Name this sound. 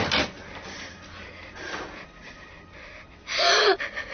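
gasp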